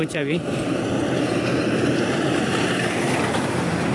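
Steady rushing noise of wind and road while riding a bicycle along a dirt track, after a brief word at the very start.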